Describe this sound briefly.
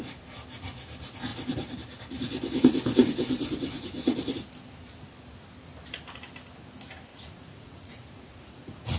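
Red coloured pencil scratching on a colouring-book page in quick back-and-forth shading strokes. The strokes come in runs with short pauses between them.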